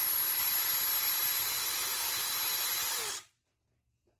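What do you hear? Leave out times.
DeWalt DCD805 20V brushless hammer drill spinning free with an empty chuck, trigger held.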